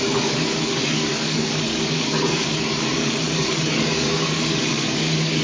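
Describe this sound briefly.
Shower running steadily: an even, continuous rush of water spraying from the shower head and falling.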